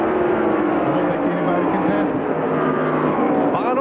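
NASCAR stock car V8 engines running at speed on the track, their engine note sliding slowly down in pitch.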